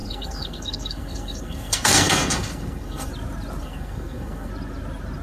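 A metal garbage bin's lid banging shut once, about two seconds in, with a short rattling ring after it, as a black bear pulls out of the bin with a trash bag. Birds chirp faintly in the first second.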